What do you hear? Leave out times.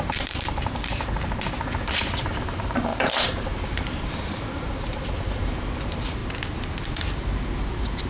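Diamond painting pens, metal and plastic, clicking and tapping as they are handled and set down on a wooden table: scattered light clicks.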